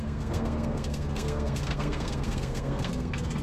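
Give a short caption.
Rally car engine pulling hard under load, its pitch climbing and dropping in steps as it changes gear and comes on and off the throttle, with frequent sharp rattles and knocks from the car over the road.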